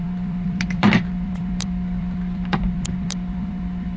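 A few scattered clicks of computer keys, about eight irregular taps with one louder knock about a second in, over a steady low hum.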